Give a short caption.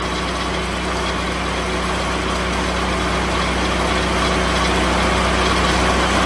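Lucas Mill swing-blade sawmill running at full speed, its Kohler engine driving the circular blade through a log in a long steady cut.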